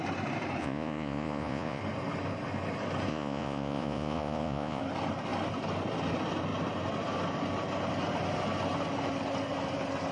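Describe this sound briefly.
Crawler-track rice combine harvester running steadily as it cuts standing rice: a continuous engine and machinery drone.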